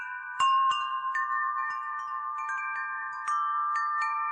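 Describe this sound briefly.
Wind chimes ringing: irregular strikes of several pitched tones that ring on and overlap.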